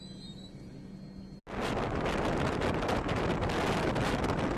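A quieter stretch with a steady hum cuts off abruptly about one and a half seconds in. Then loud wind rushes over the microphone, along with the rumble of a passenger train running along the track.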